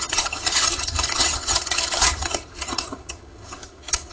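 Foil wrapper of a Panini Prizm basketball card pack crinkling as it is pulled open, the crackling thinning out after about two seconds, followed by a single sharp click near the end.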